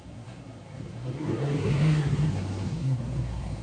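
A motor vehicle passing by: its engine sound swells to a peak about two seconds in and then fades away.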